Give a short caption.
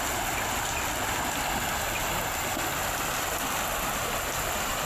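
A shallow river rushing steadily over rocks and riffles, with a thin steady high tone above the water noise.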